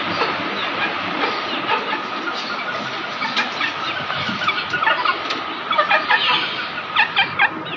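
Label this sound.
chicken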